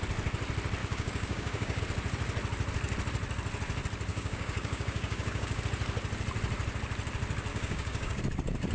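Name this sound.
boat engine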